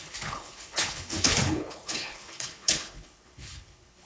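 A pet dog being riled up: scuffling and movement with several sharp clicks and knocks, about a second in, again half a second later, and near three seconds.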